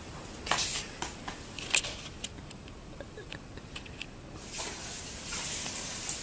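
Soft rustling and scattered sharp clicks close to the microphone, with one louder click about one and a half seconds in: handling noise from a hand-held camera as a cat is petted up close.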